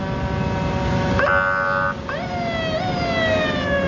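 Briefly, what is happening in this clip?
Fire engine sirens sounding over the low rumble of many motorcycle engines: a held siren tone slowly sinking in pitch.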